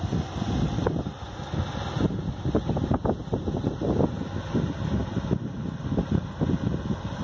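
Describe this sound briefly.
Steady low outdoor rumble.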